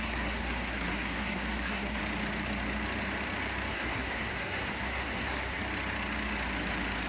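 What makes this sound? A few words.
telehandler engine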